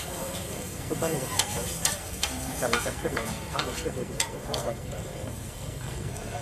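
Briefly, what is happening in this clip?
Metal spatula stirring and scraping beef pieces on a large flat griddle, with irregular sharp clanks of metal on metal over a steady sizzle of the meat frying.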